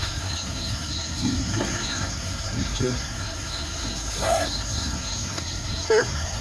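Steady insect chirring with a regular high chirp pulsing about three times a second. Young macaques give two short squeaks, about four and a half and six seconds in, and the second is the loudest.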